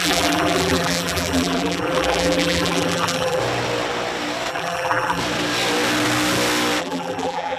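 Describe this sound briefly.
Supercharged V8 burnout car held at high revs in a burnout, its pitch wavering as the throttle is worked, over the hiss of spinning tyres.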